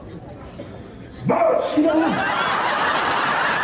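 Studio audience laughter, breaking out suddenly about one and a half seconds in and carrying on.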